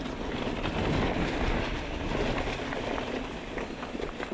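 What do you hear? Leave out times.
Electric mountain bike riding fast down dry singletrack: knobby tyres crunching over fallen leaves and dirt, the bike rattling over bumps, and wind rushing over the camera microphone.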